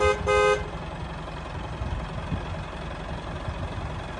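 Two short horn honks in the first second, then a tractor engine running steadily at idle.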